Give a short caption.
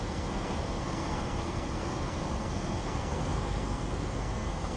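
Ikarus C42 microlight's engine running, with airflow rushing over an outside-mounted camera.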